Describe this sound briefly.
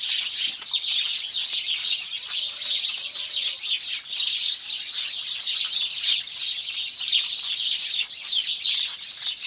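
Dense chorus of many small birds chirping continuously.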